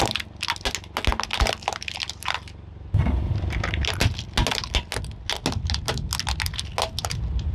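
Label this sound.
crushing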